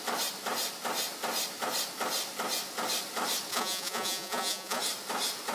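Zipper slider spring punching press running continuously, punching a metal strip with a steady rhythm of sharp metallic clacks, about two and a half strokes a second.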